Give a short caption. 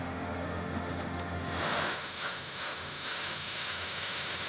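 Tipper truck's engine running steadily.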